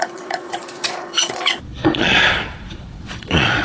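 A steel rod worked against the cast-iron body of a bench vise as a makeshift punch to drive out a stuck pin. It makes a run of light metallic clicks and taps, two of them sharp about one and a half seconds in, then two longer, louder noises. The scrap rod bends instead of moving the pin.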